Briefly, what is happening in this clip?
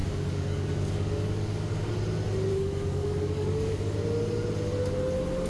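Inside a 2008 New Flyer C40LFR compressed-natural-gas transit bus under way: engine and driveline running with a whine that climbs slowly in pitch as the bus gathers speed over most of the stretch.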